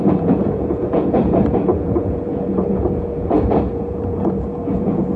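Kintetsu electric commuter train's wheels knocking and clacking irregularly over points and rail joints as it runs through a junction, over a steady hum and rumble, heard from inside the driver's cab.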